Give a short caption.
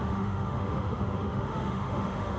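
Noise of a vehicle on the move on a road: a steady rumble of wind and tyres with the engine running underneath.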